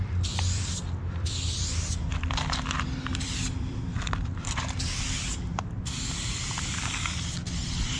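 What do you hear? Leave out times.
Aerosol spray paint can hissing in repeated bursts with short breaks between them, over a steady low hum.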